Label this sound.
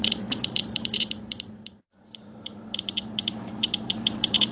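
Geiger counter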